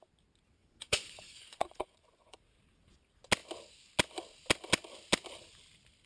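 Suppressed 11.5-inch AR-15 short-barreled rifle firing about ten shots, several in quick succession, each a sharp report with a short ring after it.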